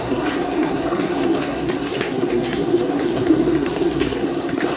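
Dark ambient drone of a horror soundtrack: a steady low hum under a soft hiss, with scattered faint clicks.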